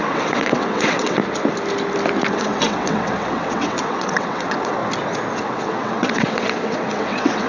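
A few sharp, light clicks and taps, scattered and irregular, over a quiet background; the loudest come about half a second in and again near the end.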